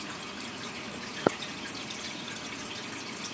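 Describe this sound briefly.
Steady faint trickling and dripping of water, with a few sharp clicks.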